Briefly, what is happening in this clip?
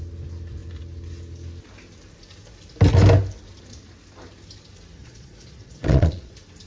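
Kitchen tap running into a stainless steel sink while bell peppers are rinsed in a plastic colander, with small knocks and rattles as they are handled.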